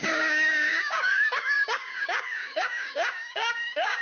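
Loud, high-pitched laughter: a drawn-out shriek for about the first second, then a rhythmic run of short 'ha' bursts, about two or three a second.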